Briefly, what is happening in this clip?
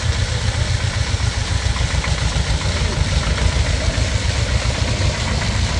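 Farm tractor's diesel engine running steadily at low revs close by, an even low chugging throughout.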